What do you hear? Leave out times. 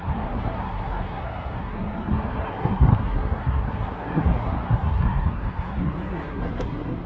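Wind buffeting the microphone, a heavy, gusty rumble, over a steady outdoor background of passing road traffic.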